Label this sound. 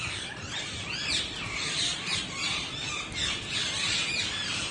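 parakeet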